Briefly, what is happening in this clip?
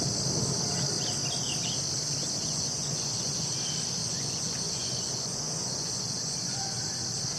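Steady, high-pitched chirring of insects.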